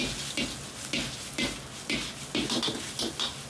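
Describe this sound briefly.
Metal ladle clanking and scraping against a carbon-steel wok in quick repeated strokes as dried chilies and fried chicken pieces are stir-fried and tossed, with oil sizzling.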